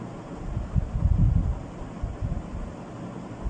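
Soft low bumps and rumble from hands and a ruler pressed on a paper-covered table while a line is drawn with a pencil, over faint room hiss. The bumps are strongest about a second in.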